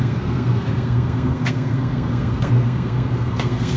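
An engine running at a steady idle, an even low hum, with a few faint clicks.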